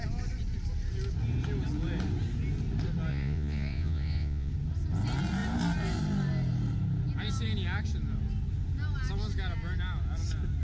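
A car engine running at low revs under scattered voices. Its note rises and falls back once, about five and a half seconds in, like a rev or a car going by.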